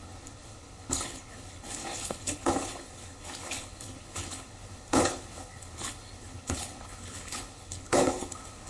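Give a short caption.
Wet bedsheet squelching and splashing as it is prodded and stirred with a stick in a steaming aluminium pot of water.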